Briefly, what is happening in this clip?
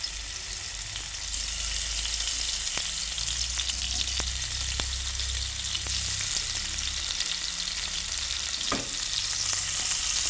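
Raw pieces of snakehead fish sizzling as they are laid into hot oil in a frying pan.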